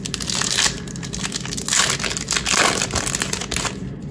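Plastic trading-card pack wrapper being handled and crinkled, in a few short crackly bursts, the loudest just before three seconds in.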